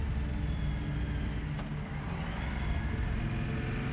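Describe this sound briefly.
Motorcycle running on the road, with its engine and a dense, steady low rumble of wind and road noise.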